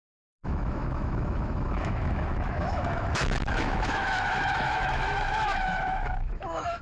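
Car skidding out of control in a crash: loud road and tyre noise with a heavy rumble, a sharp knock about two and a half seconds in, then a steady high tyre squeal for a few seconds before the sound breaks up.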